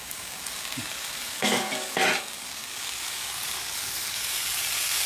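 Marinated mutton leg sizzling on a hot flat iron griddle, the sizzle growing louder as the covering steel bowl and banana leaves are lifted off. Two loud, brief knocks come about one and a half seconds in.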